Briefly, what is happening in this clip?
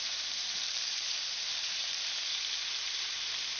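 Boiled broad beans sizzling in a frying pan of hot oil, just added: a steady, even hiss.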